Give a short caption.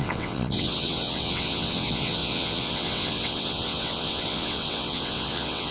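Outdoor ambience.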